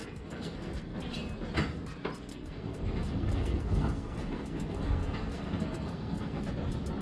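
Manual hand pallet truck rolling a loaded pallet across a trailer's wooden floor: a rattling rumble of its wheels, with a couple of sharp clacks about one and a half seconds in and the rumble louder in the middle.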